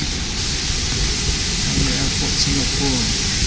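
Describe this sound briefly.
Steady hiss and low rumble of a large indoor terminal's ambience, with faint voices of people talking a few times.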